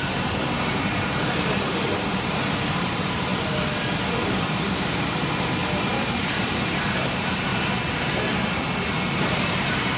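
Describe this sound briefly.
Steady running noise of a Hermle C 30 U 5-axis CNC machining center at work, its enclosure full of coolant mist, with a few faint steady whines in the machine-shop noise.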